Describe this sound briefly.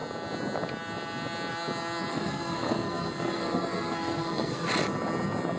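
Radio-controlled model aircraft's motor and propeller running steadily at high power during its take-off run along the runway, with wind on the microphone.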